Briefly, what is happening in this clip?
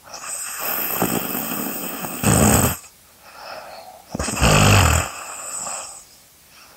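People snoring in their sleep.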